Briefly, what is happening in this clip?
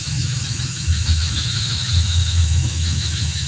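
Night insect chorus, crickets among them, trilling steadily in high, finely pulsing layers over a low rumble.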